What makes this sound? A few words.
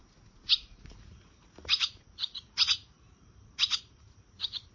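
bird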